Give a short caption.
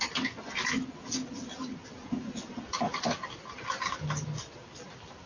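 Plastic burnishing stick rubbing a rub-on decor transfer onto a handsaw's steel blade: irregular light scratchy scrapes and small clicks.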